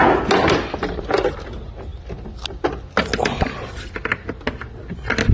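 Scattered clicks, knocks and rustles of hands working at plastic engine-bay cowl trim and wiring, with a dull thump near the end.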